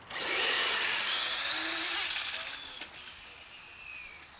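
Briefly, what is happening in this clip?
Remote-control car speeding past on a drag run.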